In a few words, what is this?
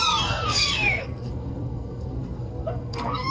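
kitten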